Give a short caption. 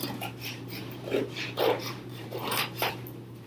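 Scissors cutting through thin cereal-box cardboard: a string of irregular crunching snips.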